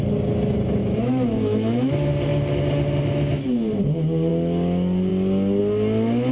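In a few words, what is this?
car engine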